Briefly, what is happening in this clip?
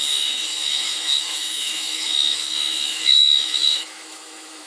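Wood lathe spinning a snakewood bowl while a hand-held turning tool cuts and scrapes its base, a steady scraping noise over the lathe's hum.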